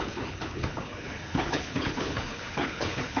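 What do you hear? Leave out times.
Strasburg Rail Road No. 90, a 2-10-0 steam locomotive, rolling slowly past close by, its steel wheels clacking over the rail joints in quick, uneven clicks.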